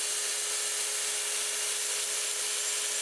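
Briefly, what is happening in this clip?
Belt grinder running with a steady whine while a large Bowie knife's edge is sharpened on a 500 grit slack belt, the steel hissing against the belt.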